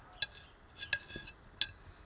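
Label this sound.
skewer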